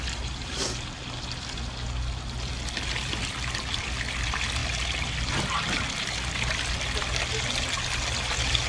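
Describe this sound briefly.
Water from a pump-fed river-rock waterfall splashing and trickling steadily into a backyard pond.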